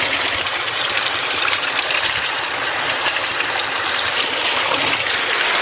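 Waterfall close up: a steady rush of falling, splashing water.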